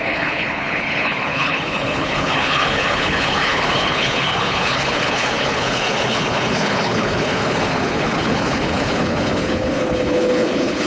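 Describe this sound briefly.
Twin-engine widebody jet airliner on final approach to landing.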